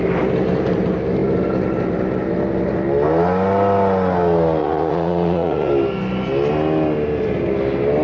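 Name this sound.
rally car engine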